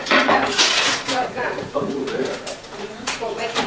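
Clattering and knocking of junk materials being handled and shifted on a tabletop: a burst of rattling near the start, then a few sharper knocks near the end, over a murmur of voices.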